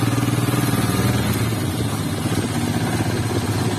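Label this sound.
motorcycle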